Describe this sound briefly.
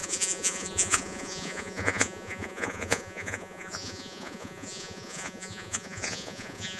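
A tabby cat eating dry kibble from a ceramic plate, with a run of quick, irregular crunches and clicks as it chews and picks up pellets.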